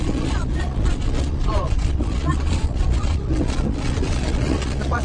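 Car driving on an unpaved dirt road, heard from inside the cabin: a steady low rumble of engine and tyres on the rough surface.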